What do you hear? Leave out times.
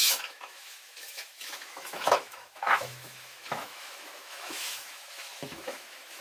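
Irregular knocks, clicks and rustling of hands at work in a wooden boat cabin: a fire extinguisher is unclipped from its wall bracket and wooden cabin fittings are handled.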